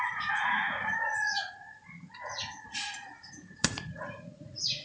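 A rooster crows once, for a little under two seconds, with small birds chirping around it. A single sharp click sounds about four seconds in.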